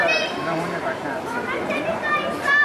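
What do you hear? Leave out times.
Children shouting and calling out at play, several high voices rising and falling in pitch, over a man talking.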